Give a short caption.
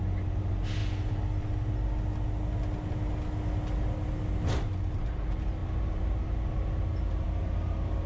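Volvo B7TL double-decker bus's six-cylinder diesel engine and drivetrain running loud under way, heard from the driver's cab.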